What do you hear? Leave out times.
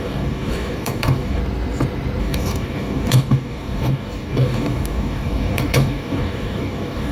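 Small tactile push buttons on an Arduino LCD keypad shield clicking as they are pressed and released.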